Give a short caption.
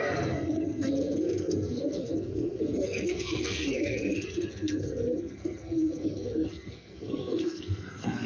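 Domestic pigeons cooing over and over, several birds overlapping in low, wavering calls.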